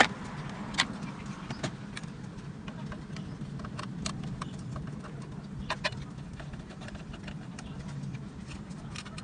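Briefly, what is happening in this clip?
Screwdriver driving screws into the metal case of an aftermarket Android car stereo, with scattered sharp metallic clicks and taps as the screws, bracket and unit are handled, over a low steady hum.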